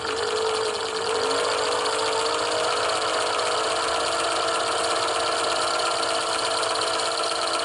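Singer 766 sewing machine running at its low speed setting, winding thread onto the bobbin with its in-place bobbin winder as the needle goes up and down. It starts just after the beginning, rises slightly in pitch about a second in, then runs with an even whir.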